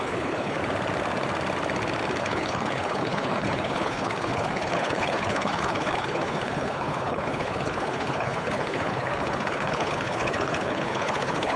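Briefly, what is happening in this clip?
Engines of motor fishing boats running steadily under way, a dense even drone without breaks.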